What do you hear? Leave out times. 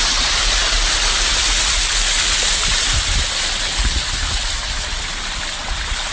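Floodwater rushing and splashing, with a steady hiss of heavy rain, over a low rumble from the vehicle moving through the runoff.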